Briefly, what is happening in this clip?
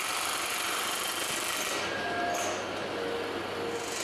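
Czech Railways class 242 electric locomotive and its passenger coaches rolling past close by: a steady rumble and clatter of wheels on rail, with several brief high squeals from the wheels.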